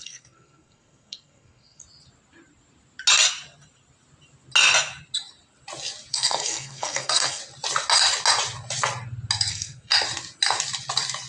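Metal fork whisking a thin powdered-sugar glaze in a stainless steel bowl. A couple of sharp clinks come after a quiet start, then quick, continuous scraping and clinking of the fork against the bowl for the last six seconds or so.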